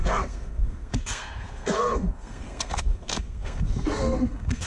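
Airsoft gun firing: about five sharp, dry pops spread over the few seconds, two of them in quick succession near the middle.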